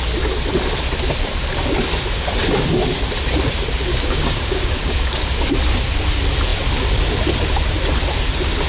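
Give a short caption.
Outdoor waterside ambience with wind rumbling on the microphone.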